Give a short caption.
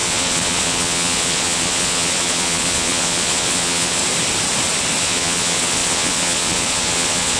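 Steady rushing of falling water from a waterfall, an even unbroken roar of white water.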